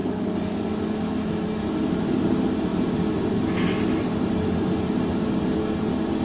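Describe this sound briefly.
Hydraulic elevator running, heard from inside the car: a steady low machine hum with several held tones.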